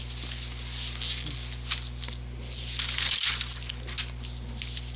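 Steady low electrical hum, with a few soft, brief rustles, the loudest about three and a half seconds in.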